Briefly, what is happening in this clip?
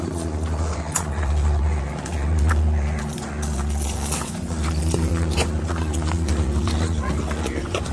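Footsteps of a walker on a dry dirt trail at a steady pace, short scuffing strikes one after another, over a low rumble throughout.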